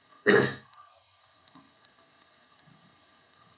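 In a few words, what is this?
throat clearing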